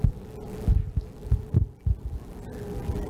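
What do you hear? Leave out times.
Irregular low thuds and bumps of a microphone being handled, over a steady low hum from the sound system.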